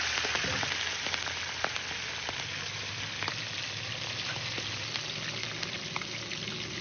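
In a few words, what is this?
frying prawns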